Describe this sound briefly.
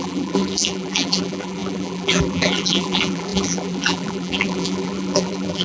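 Close-miked eating sounds from two people eating noodles with forks.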